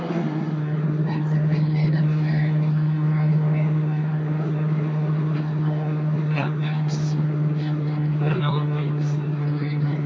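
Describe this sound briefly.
Steady road and engine drone inside a car cabin at freeway speed.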